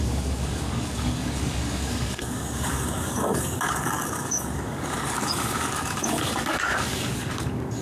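Team Associated SC28 1/28-scale electric RC short-course truck driving on a concrete driveway, over a steady low background noise. Sharp knocks come about three and a half seconds in, and a cluster of knocks around six and a half seconds in as the truck crashes and ends up on its roof.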